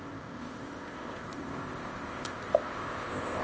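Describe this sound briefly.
Molten lead poured from a ladle into a cockle shell clamped in locking pliers: a quiet steady hiss that slowly grows louder.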